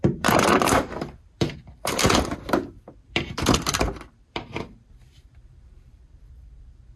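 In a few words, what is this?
plastic packaging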